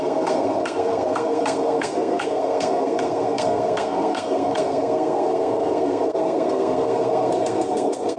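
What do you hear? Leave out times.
Loud, steady machine drone in a workshop, starting abruptly.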